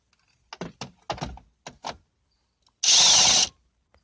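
A few light clicks and knocks as a cordless driver with a 7 mm socket is fitted onto an instrument-cluster screw. About three seconds in, the driver runs in one short burst of under a second, backing the screw out.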